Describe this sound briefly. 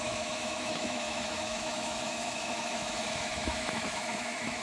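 Small motors in a 1/48 scale Hobbyboss V-22 Osprey model spinning its two plastic proprotors.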